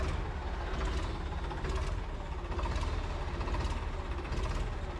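Ford 3600 tractor's engine running steadily at low speed as the tractor pulls slowly forward.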